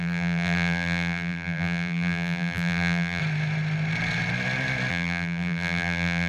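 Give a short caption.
Piranha off-road buggy's engine running hard at speed, heard from the cockpit.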